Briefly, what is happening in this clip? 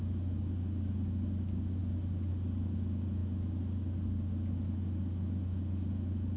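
Steady low hum with faint background noise, unchanging throughout.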